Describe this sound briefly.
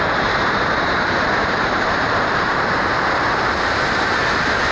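Steady rushing wind noise over a keychain camera's microphone in flight, slowly growing louder.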